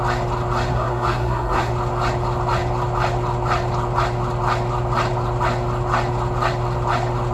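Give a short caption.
Electrolux Turbo Economia LTE06 6 kg top-loading washing machine running, a steady motor hum with a fine rapid chatter over it.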